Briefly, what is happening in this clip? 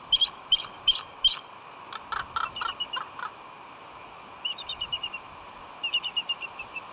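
Bald eagle giving bouts of high, piping chitter calls, several quick notes per bout, with short pauses between bouts: the nesting female's calls for help while ravens try to steal her egg.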